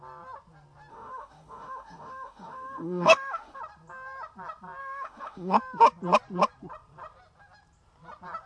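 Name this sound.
goose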